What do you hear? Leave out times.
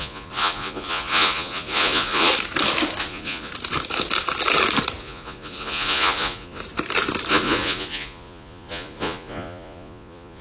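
Cellophane trading-card pack (2021 Mosaic football cello pack) being torn open and its wrapper crinkled in the hands, a long run of sharp crackles.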